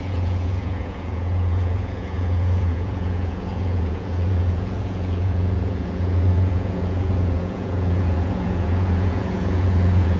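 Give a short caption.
Three CC 202 diesel-electric locomotives hauling a long coal train approach, their engines a low, pulsing drone that grows steadily louder as they draw near.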